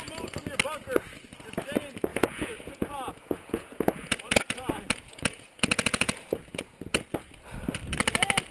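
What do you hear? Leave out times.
Paintball markers firing in rapid strings of sharp pops, several players shooting at once and nearly without a break, with voices shouting in between.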